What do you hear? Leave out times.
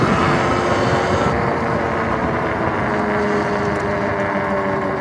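Sur-Ron X electric dirt bike's motor and drivetrain whining while it rides.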